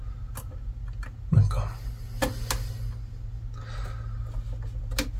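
Scattered small clicks and taps of model-railway track parts being pushed together by hand, over a steady low hum.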